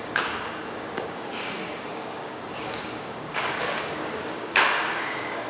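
Baseball bat hitting pitched balls: about five sharp hits, some with a ringing ping, echoing in a large batting-cage hall, the loudest late on.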